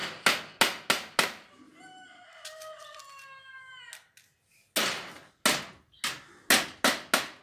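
Claw hammer driving small 3/4-inch nails through welded wire mesh into a wooden frame: a run of about six sharp strikes, then another run of about six after a pause. In the pause, about one and a half seconds in, a rooster crows once.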